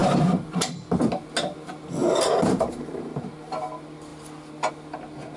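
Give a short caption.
Handling noises of an air compressor being assembled: the metal tank tipped over and shifted on a workbench while an axle and plastic wheel are pushed into place, with rubbing, scraping and knocks.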